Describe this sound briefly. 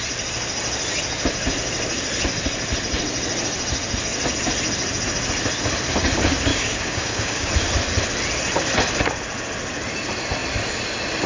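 KiHa 40 diesel railcar approaching slowly.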